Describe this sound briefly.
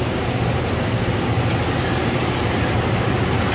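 Steady hum of a powered-up Matsuura MC-510VG CNC vertical machining center standing idle.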